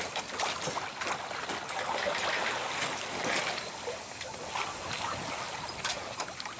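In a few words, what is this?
sailboat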